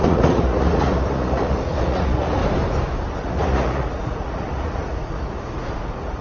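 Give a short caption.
An Alstom R160 subway train pulling out of an elevated station.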